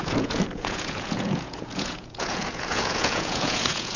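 Thin clear plastic bag rustling and crinkling as it is handled and pulled off a boxed-fresh card printer.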